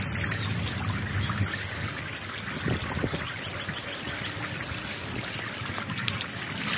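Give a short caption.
Steady trickling of running water, with short faint high chirps now and then.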